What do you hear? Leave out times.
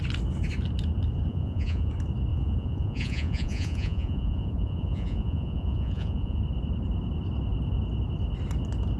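Birds and insects calling outdoors.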